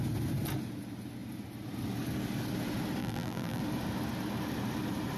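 Gas furnace running, then a sharp click about half a second in as the safety-switch lead is pulled and the system shuts down; the hum drops. A steady blower-motor hum then carries on, since the blower keeps running after the safety trip.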